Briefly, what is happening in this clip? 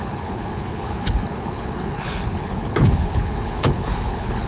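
Car driving slowly off-road through deep snow, heard from inside the cabin: a steady low rumble of engine and tyres.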